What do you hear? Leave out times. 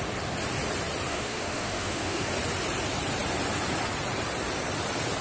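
Water of a rocky mountain stream pouring over small cascades: a steady, even rush.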